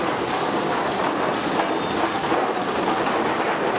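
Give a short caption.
Sawmill lumber stacking line running: chain transfer conveyors carrying boards into a dual-fork stacker, with a steady mechanical noise and a constant irregular clatter of boards knocking on the chains and steel deck.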